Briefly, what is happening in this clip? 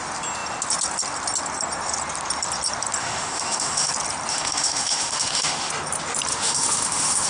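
Dogs romping together on dirt and grass.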